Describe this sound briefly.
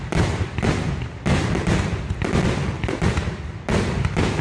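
Professional aerial fireworks display.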